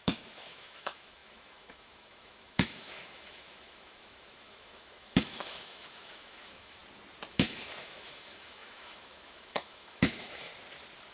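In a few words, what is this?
fireworks cake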